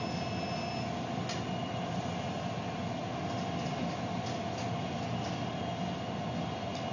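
Juki industrial sewing machine running steadily, stitching a zipper onto a garment, with a continuous motor hum and a few faint clicks.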